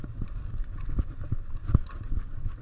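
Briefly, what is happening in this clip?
Mountain bike ridden over a rough dirt trail: a steady rumble of wind buffeting the microphone and tyre noise, broken by frequent irregular knocks and rattles as the bike and camera take bumps.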